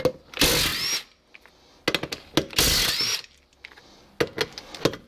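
Impact wrench run in several short bursts, each spinning up with a rising whine, undoing a Morris Minor's wheel bolts.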